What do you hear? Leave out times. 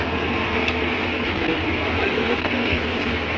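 Inside a moving city bus: the engine drones with a low hum and road rumble, steady and unbroken.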